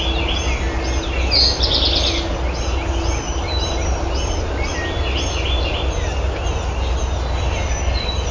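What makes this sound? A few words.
turkey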